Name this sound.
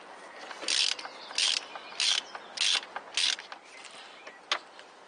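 ratchet wrench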